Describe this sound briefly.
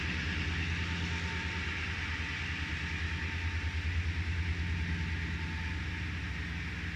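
Diesel locomotives of a work train pulling away up a grade: a steady low engine drone with a fine pulsing beat that slowly fades.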